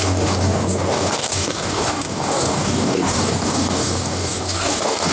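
Shallow water sloshing and splashing, with scattered knocks and rustles over a steady low hum.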